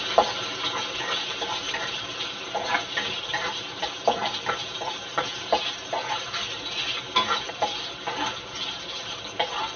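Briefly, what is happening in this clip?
Cubes of pork fat sizzling in a hot stainless-steel wok as they render.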